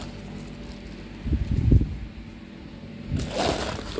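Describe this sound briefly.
Plastic grocery packaging and a shopping bag rustling and crinkling as items are lifted out by hand.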